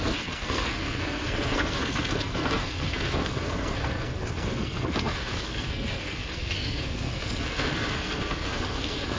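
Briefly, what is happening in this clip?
Wind rushing over the microphone of a camera carried on a mountain-bike ride: a steady rush and low rumble, with scattered short clicks and rattles.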